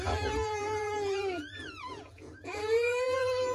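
Bamboo rat giving two long, drawn-out pitched calls, the second slightly higher, with a few short falling high squeaks between them.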